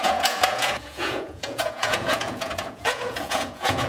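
Tin snips cutting thin galvanized sheet-metal duct: quick runs of sharp snips with the sheet crinkling and ringing, in three bunches.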